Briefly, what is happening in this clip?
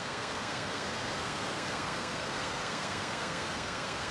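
Loud, even rush of falling water from a large waterfall.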